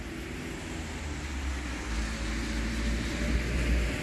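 Street traffic: a motor vehicle's engine running past, growing louder over the second half, over a low rumble.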